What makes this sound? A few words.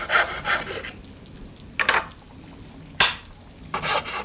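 file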